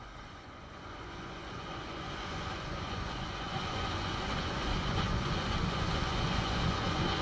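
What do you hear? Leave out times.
Honda NC750 motorcycle on the move: its parallel-twin engine running under road and wind noise.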